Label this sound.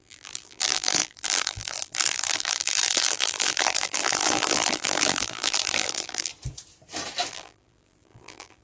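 plastic wrapper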